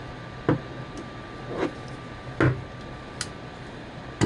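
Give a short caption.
Scattered sharp clicks and small knocks of a folding multitool knife prising at a hard plastic gear and of the plastic actuator parts being handled.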